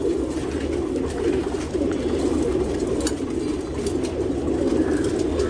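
Many domestic pigeons cooing together: a steady, unbroken mass of overlapping low coos.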